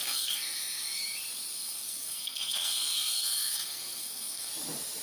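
Dental surgical suction tip hissing as it draws air and fluid from the patient's mouth, with a louder stretch of about a second just before the midpoint of the clip, then settling back to a steady hiss.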